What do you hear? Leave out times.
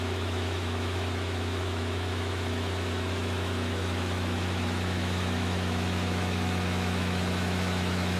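Six-cylinder stationary diesel engine running steadily under load, driving a 3300 gpm irrigation water pump through a driveshaft.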